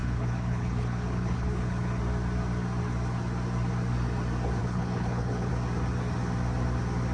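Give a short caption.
GE front-loading washing machine spinning its drum in the spin cycle with a light load of three towels, running balanced: a steady motor hum that holds an even pitch.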